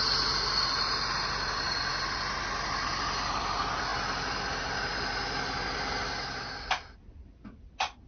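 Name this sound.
car engine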